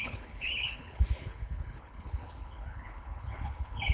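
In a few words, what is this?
cricket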